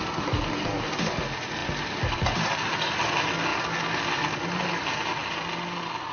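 Plastic countertop blender running, churning fruit and liquid into a shake.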